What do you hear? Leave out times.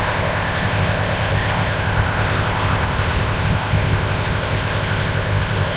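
Massey Ferguson 7626 tractor's diesel engine running steadily at a fairly constant speed.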